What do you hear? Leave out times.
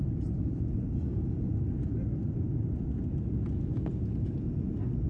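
Jet airliner cabin noise in flight: a steady, low rumble of engines and airflow heard from inside the passenger cabin.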